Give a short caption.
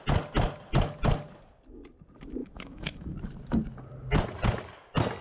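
9mm Glock 34 pistol fired in fast strings.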